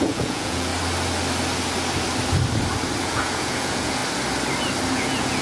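Steady rushing of the shrine's perennial stream, water pouring and running over the stone and floor. A few faint high chirps come through near the end.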